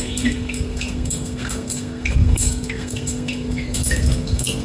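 Soft plops of fried vadas being dropped into bowls of rasam, with light clinking of bangles on the moving hand. A faint steady hum runs underneath.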